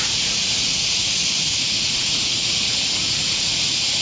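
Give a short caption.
Steady high-pitched hiss with a few faint clicks.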